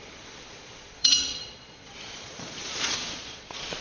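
A metal chalice and paten set down on the altar, giving one sharp ringing clink about a second in, followed by the soft rustle and flap of a large missal page being turned.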